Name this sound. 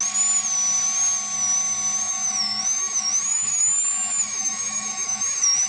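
dental drill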